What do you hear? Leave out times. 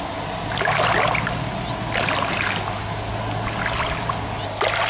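Shallow water sloshing and splashing around bare legs wading through a muddy pond, in uneven surges of a step or a stir at a time.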